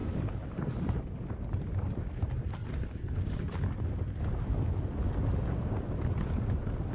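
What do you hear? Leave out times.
Mountain bike ridden fast down a rough downhill race trail, heard from a helmet camera: constant wind buffeting on the microphone with tyre noise on dirt and frequent sharp rattles and knocks from the bike over rocks and roots.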